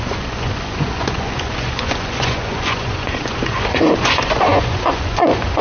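Two five-week-old Chihuahua puppies play-fighting on a quilted blanket: faint rustling and small clicks, then from about four seconds a quick run of short puppy squeaks and grunts, the loudest near the end.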